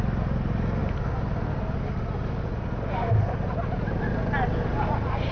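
Yamaha FZ25 motorcycle's single-cylinder engine running steadily at low revs as the bike rolls slowly, with a short louder bump about halfway through.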